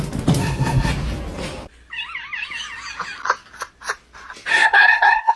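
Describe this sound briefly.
Domestic cat calls.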